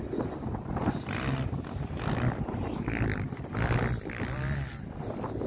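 Dirt bike engines revving and passing by, their pitch rising and falling several times.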